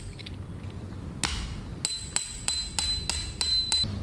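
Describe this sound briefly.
A tent peg being hammered into the ground, each strike ringing briefly.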